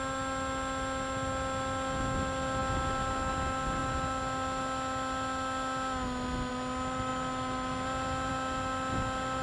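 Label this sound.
electric motor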